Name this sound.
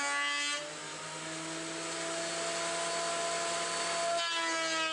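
thickness planer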